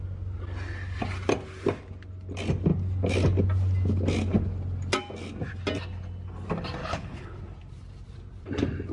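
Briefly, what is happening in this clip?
Hand-tool work on the underside of a car: a ratchet wrench clicking and metal tools knocking as the drive unit's bolts and fittings are worked loose, in irregular clicks and clanks.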